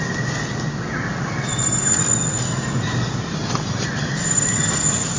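Two long, steady, very high whistling calls from an unseen animal, each a little over a second long, the second coming about a second and a half after the first ends. Under them is a faint, even outdoor hiss.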